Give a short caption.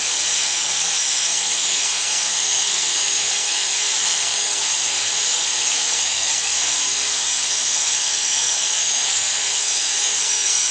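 Chain-mounted electric pipe hole-cutting drill on a steel fire-sprinkler pipe.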